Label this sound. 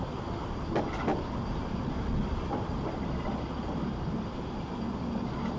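electric train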